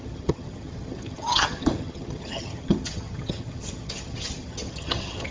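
A pit bull eating, with faint, irregular chewing and wet mouth clicks; the loudest bite comes about one and a half seconds in.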